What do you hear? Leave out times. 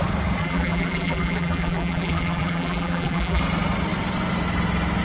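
1988 Mitsubishi Minicab supercharged kei truck engine idling steadily, with a few short knocks along the way.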